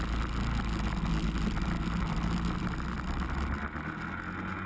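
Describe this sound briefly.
125 cc two-stroke racing kart engine heard from on board the kart.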